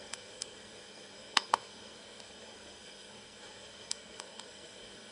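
Small sharp button clicks: two faint ones, then a louder quick pair about a second in, and three faint ones near the end, as the controls are worked to select a different output frequency on the signal generator.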